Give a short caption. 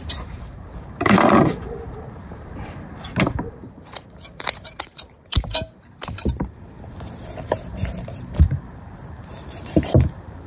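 Poultry shears snipping and crunching through a raw whole chicken: a run of sharp clicks and short cracks.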